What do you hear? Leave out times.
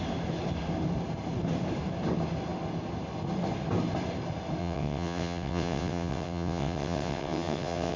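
Steady running noise of a train heard from inside the carriage: a continuous low rumble of wheels rolling on the rails, with scattered clicks over the rail joints.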